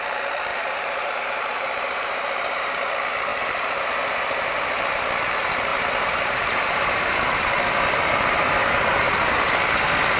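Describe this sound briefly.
MTZ 952.4 tractor's four-cylinder diesel engine working steadily under load as it pulls a plough.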